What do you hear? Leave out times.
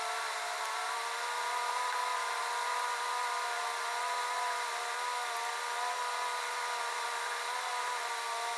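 A steady machine drone, like a motor running without change, with several held tones that waver slightly in pitch.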